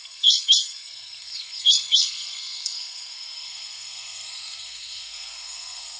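Rain quail calling: two pairs of short, sharp, high notes about a second and a half apart, then only a faint steady background hiss.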